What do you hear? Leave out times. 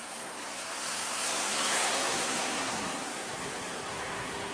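Surf washing onto the beach.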